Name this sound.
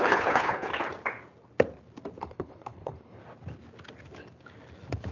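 applause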